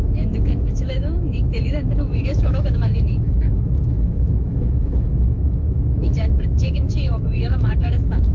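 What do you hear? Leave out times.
Steady low rumble of road and engine noise inside a moving car's cabin, under women talking.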